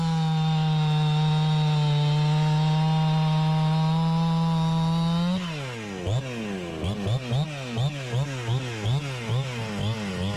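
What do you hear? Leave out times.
Ported Husqvarna two-stroke chainsaw with a new X-Cut C83 chain running at full throttle through a log, chips spraying. Its high engine note holds steady through three long stretches. In between.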